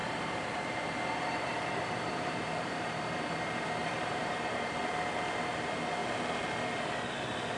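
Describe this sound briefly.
Pipistrel Sinus motor glider's engine being restarted in flight. Under cockpit wind noise there is a click.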